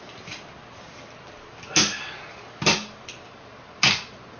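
Hard plastic toy figures and controllers knocking and clicking on a tabletop as they are handled and set down: three sharp knocks with a few faint ticks between them.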